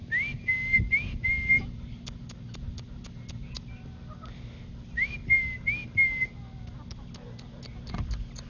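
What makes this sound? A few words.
whistle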